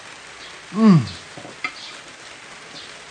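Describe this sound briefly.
A man's short wordless "hm" sounds while he eats.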